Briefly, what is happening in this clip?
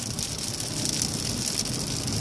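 Cabin sound of a 2014 VW Golf VII R at speed, its turbocharged 2.0-litre four-cylinder running under load over a steady hiss of tyres on a wet road.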